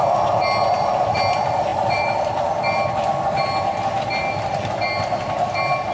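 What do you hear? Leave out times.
Sound-equipped Flyer Chief Baldwin diesel switcher, an S-gauge model train, running with a string of freight cars.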